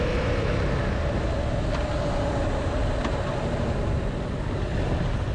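Yamaha motorcycle cruising with a steady engine note that eases slightly downward, under a heavy rush of wind and road rumble on the rider's helmet-mounted microphone.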